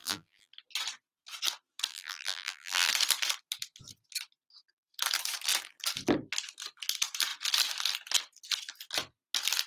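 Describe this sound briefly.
Plastic cellophane wrappers of Mosaic football cello packs crinkling and tearing as they are handled and opened by hand, in irregular bursts with short gaps.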